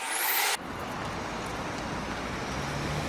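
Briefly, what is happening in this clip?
Looped recording of street traffic.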